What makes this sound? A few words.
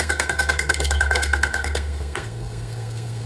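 knife scraping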